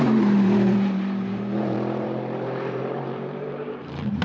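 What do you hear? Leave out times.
Mercedes SLS AMG GT3 race cars' V8 engines at racing speed, passing close several times. The engine note drops through downshifts under braking and climbs again as they accelerate away, with short sharp cracks between shifts.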